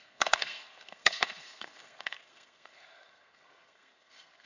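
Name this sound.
stick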